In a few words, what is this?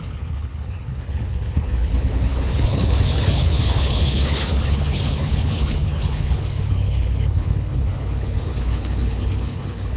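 train horn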